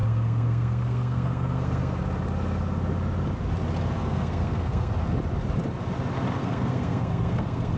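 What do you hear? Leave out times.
Side-piped 327 cubic-inch V8 of a 1966 Corvette L79 running under way, heard from the car on the move.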